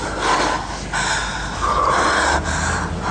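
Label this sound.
breathing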